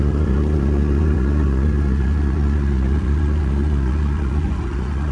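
Motor scooter's engine running steadily while being ridden along the road, a loud, even low drone.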